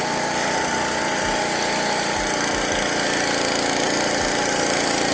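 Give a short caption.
Caiman Rolo 70H walk-behind flail mower running at steady working speed while mowing tall grass, its Honda engine's hum dipping slightly in pitch now and then as the load changes.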